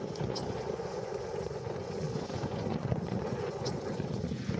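Steady rushing roar of river rapids, with wind buffeting the microphone. Two brief faint high notes sound over it, about half a second in and again near four seconds.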